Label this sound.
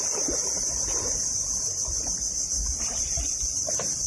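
insects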